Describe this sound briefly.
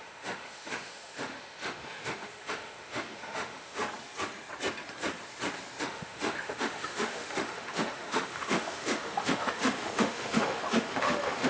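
LMS Stainer 'Black 5' 4-6-0 two-cylinder steam locomotive starting away with a train.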